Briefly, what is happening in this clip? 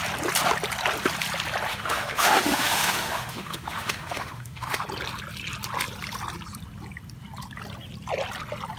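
Shallow muddy water splashing and sloshing as conical bamboo plunge baskets are pushed down into it and hands feel around inside them for fish.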